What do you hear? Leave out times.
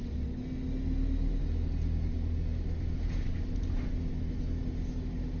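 Diesel engine of London bus 36656, heard from inside the saloon: it idles steadily.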